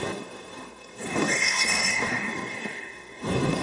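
A ringing sound made of several steady tones starts about a second in, holds for about two seconds and then cuts off short.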